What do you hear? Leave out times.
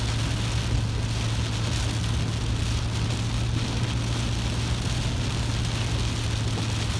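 Heavy rain beating on a vehicle's windshield and roof, heard from inside the cab over engine and road noise.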